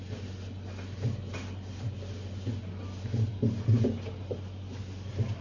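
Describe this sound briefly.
Dry cloth wiping and rubbing the plastic inner walls and shelf rails of a refrigerator, with irregular light knocks and bumps.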